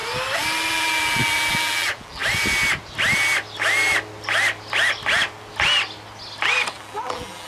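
Cordless drill driving 3.5-inch deck screws into a 2x4 frame. It makes one run of about two seconds that rises in pitch as the motor spins up, then a quick string of about nine short trigger bursts.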